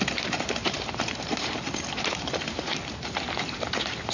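Pony hooves on a sand arena: faint, irregular soft hoofbeats and scuffs. A brief louder sound comes near the end.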